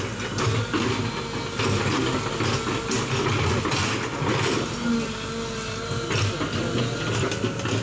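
Komatsu PC120 hydraulic excavator running as it digs, its diesel engine going steadily under repeated knocks and scrapes from the bucket working the soil.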